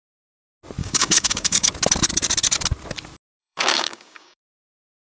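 Rapid scratching and scraping on paper for about two and a half seconds, then one short scrape.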